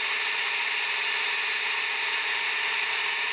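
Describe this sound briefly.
Flow bench motors running steadily, pulling air through a Studebaker cylinder head's port with the valve held open 0.400 inch. A constant rush of air.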